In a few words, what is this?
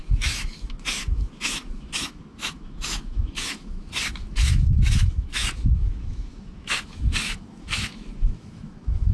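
spray paint can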